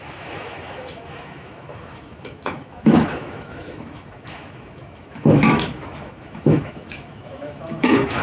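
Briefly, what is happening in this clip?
Eating by hand from a stainless steel plate: fingers scrape and clink against the metal at irregular moments.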